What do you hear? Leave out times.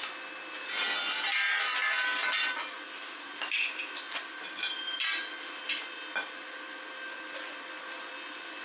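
Scraping or rubbing in quick strokes, in several bursts.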